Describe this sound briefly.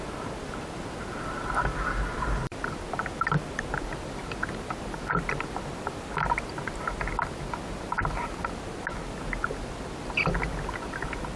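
Water splashing and sloshing in irregular strokes as a spearfisherman swims at the sea surface.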